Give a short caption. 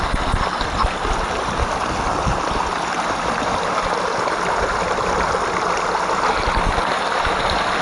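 Small mountain stream rushing over rocks.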